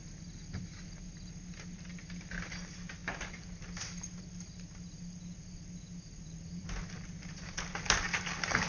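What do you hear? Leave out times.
A vehicle engine runs steadily while pulling on a strap hooked to an old house.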